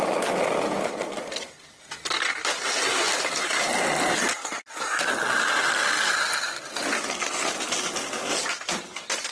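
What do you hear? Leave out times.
Skateboard wheels rolling over a rough, cracked driveway.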